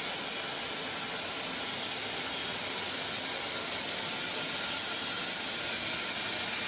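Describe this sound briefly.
Wire-and-cable production machine running on test: a loud, steady whir and hiss, strongest in the high range.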